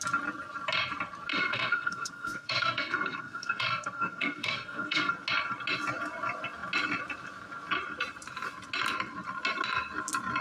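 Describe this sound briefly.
Marbles rolling down a wavy groove in a painted wooden marble-run track: a steady rolling hum with many quick clicks as they knock against the groove walls and each other.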